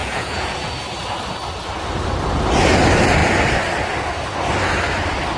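A road vehicle passes by on the highway, its tyre and engine noise building, peaking about halfway through and fading again, with wind rumbling on the microphone.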